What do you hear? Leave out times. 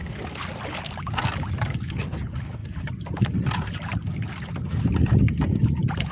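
Wind and water around a small outrigger boat, with the rustle, scrape and splash of a fishing net being hauled aboard by hand.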